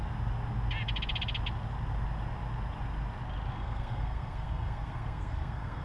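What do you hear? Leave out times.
Wild songbirds calling in the distance.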